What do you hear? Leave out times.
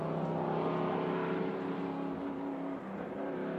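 1963 Ford Galaxie 500 race car's 427 V8 heard at a distance as it climbs the pass.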